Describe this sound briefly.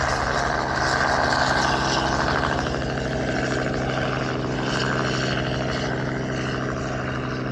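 Crop-spraying helicopter flying away: a steady hum of evenly spaced low engine and rotor tones under a broad whirr, fading gradually as it leaves.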